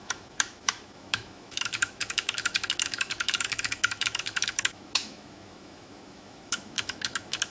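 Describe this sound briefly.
Typing on a SIKAKEYB SK1 aluminium mechanical keyboard: rapid runs of key clicks broken by short pauses.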